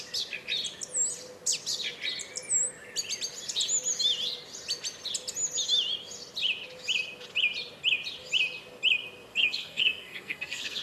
Chemin des Ronferons, Merville-Franceville-Plage, France - Many birds, beautiful songs
Many birds today, Zoom H6 + Rode NTG4+